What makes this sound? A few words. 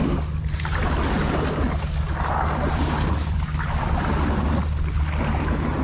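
water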